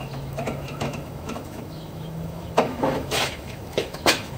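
Several light clicks of plastic push-pin retainer clips being pressed and fiddled at their mounting holes, mostly in the second half.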